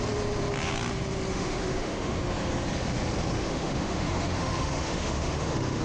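Sport quad's single-cylinder engine running at a steady cruise, its note sinking slowly, under wind rush on the microphone. A brief hiss comes about a second in.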